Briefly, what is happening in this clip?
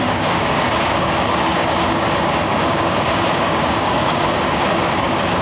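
Montreal metro AZUR train heard from inside the car, running through the tunnel on its rubber tyres: a loud, steady roar of tyres and traction motors.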